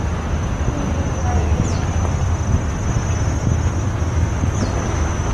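Insects trilling steadily at a high pitch, with two short falling whistles about two and five seconds in.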